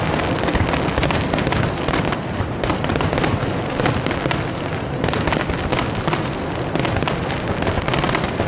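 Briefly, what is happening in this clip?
Dense barrage of fireworks shells bursting, with overlapping booms and crackle.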